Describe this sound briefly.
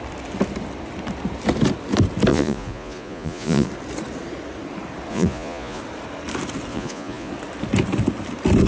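Twigs, bark and charred wood cracking and rustling as a person moves through burned brush: a handful of irregular sharp snaps and crunches.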